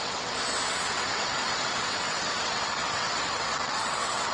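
Steady outdoor ambient noise: an even hiss with no distinct events.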